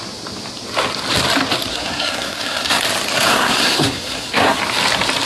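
Packaging crinkling and rustling in short, irregular spells as items from the box are handled.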